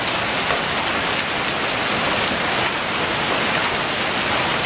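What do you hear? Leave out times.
Heavy rain mixed with hail pouring down onto pavement and roofs.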